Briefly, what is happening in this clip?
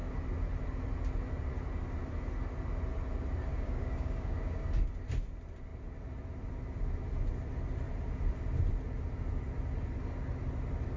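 Interior of an Alexander Dennis Enviro400 MMC double-decker bus (E40D chassis) on the move: a steady drone of diesel engine, driveline and road noise heard from the upper deck, with a few steady whining tones over a low rumble.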